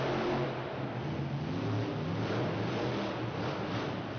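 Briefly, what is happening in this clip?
Monster truck engines running and revving hard in repeated surges.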